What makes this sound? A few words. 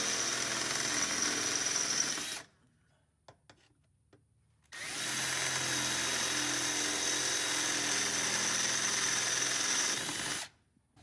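power drill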